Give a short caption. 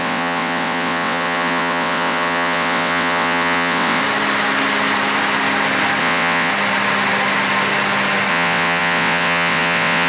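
Self-propelled forage harvester chopping whole-crop cereal silage, with a tractor and trailer running alongside: a steady drone of engines and chopping machinery with several held tones, growing gradually louder as the machines come closer.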